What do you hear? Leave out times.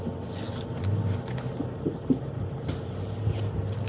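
Masking tape being peeled off the edges of a watercolour paper in a few short ripping pulls.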